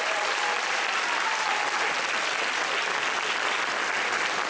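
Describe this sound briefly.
Audience applauding steadily after a dance performance.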